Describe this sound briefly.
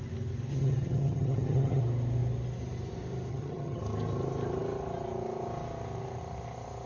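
Nursing mother cat purring close by.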